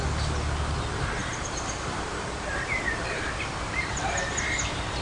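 Birds chirping outdoors over a steady hiss of background noise, with two short runs of quick high chirps and a few lower calls. A low rumble fades out in the first second.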